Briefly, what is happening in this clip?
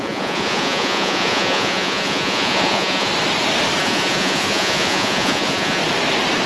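Ocean surf breaking and washing up a sand beach.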